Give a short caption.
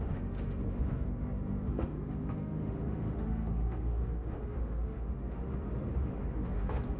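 Car engine heard from inside the cabin.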